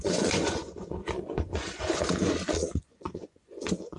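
A small plastic DIN-rail circuit breaker and its wires being handled and shifted across a wooden workbench: a rustling, scraping clatter for about three seconds, then a few light clicks.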